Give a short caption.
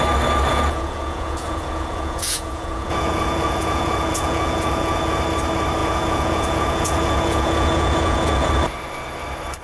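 Conrail freight train rolling past, its boxcar wheels on the rails giving steady high squealing tones over a rhythmic low rumble.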